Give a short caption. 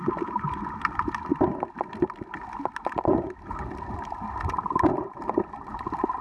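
Muffled underwater sound picked up by a camera held below the surface on a snorkel over a reef: water sloshing and gurgling against the camera.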